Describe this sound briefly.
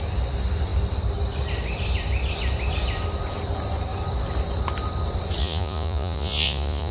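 Steady high-pitched trilling of an insect chorus.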